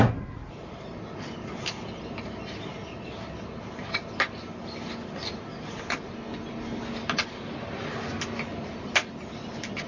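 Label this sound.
pry tool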